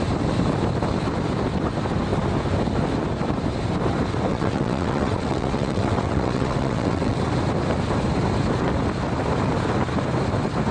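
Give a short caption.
Steady wind rush on the microphone over the running engine and tyre noise of a Honda CTX700N motorcycle's 670 cc parallel-twin, cruising at highway speed around 50 mph.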